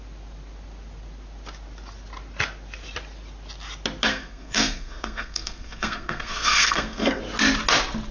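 Clear plastic CD jewel case being handled: a string of clicks and clacks as it is opened, a scraping rub, then two sharp clacks close together near the end as it is shut and laid on a wooden table.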